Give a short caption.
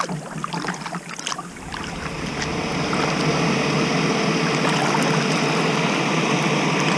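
Kayak paddling: paddle blades dipping into the river, with many small drips and splashes.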